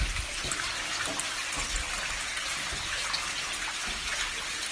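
Steady trickling of water, with a few dull knocks of boots on wooden ladder rungs near the start and about two seconds in.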